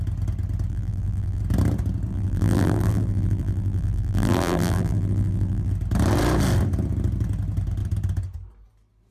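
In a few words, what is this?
motorcycle exhaust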